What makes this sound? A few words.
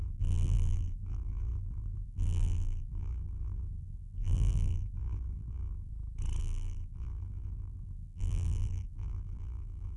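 cat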